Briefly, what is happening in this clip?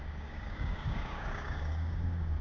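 Bus engine running as the vehicle drives, heard from inside the cabin as a steady low drone.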